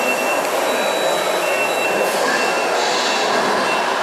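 Steady background noise of a busy indoor model-truck show hall, with a high thin beep that sounds on and off several times.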